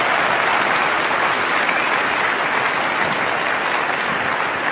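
A large audience applauding, a dense steady clapping that slowly dies down a little.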